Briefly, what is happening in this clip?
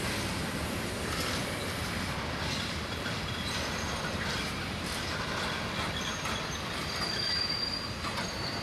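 Freight train of open-top wagons rolling past on the rails with a steady rumble.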